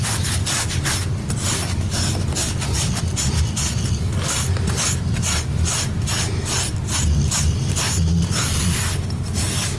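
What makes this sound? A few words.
grill brick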